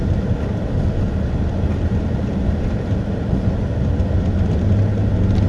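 Pontiac Grand Prix heard from inside the cabin while driving: a steady low engine drone with road and tyre rumble from packed snow.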